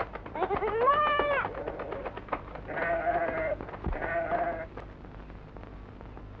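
A flock of goats and sheep bleating: three long bleats, the first rising and falling in pitch, with a few sharp clicks around the first.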